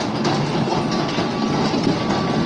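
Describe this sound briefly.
Kiddie motorcycle carousel ride running: a steady rumble with rattling, clattering clicks from the turning platform and its ride vehicles.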